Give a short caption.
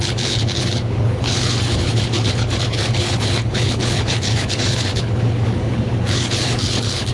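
Arc welding on a stainless steel tube frame.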